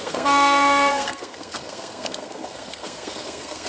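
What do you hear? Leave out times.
A string of plastic toy dump trucks being dragged over dry leaves and dirt, wheels and bodies rustling and rattling steadily.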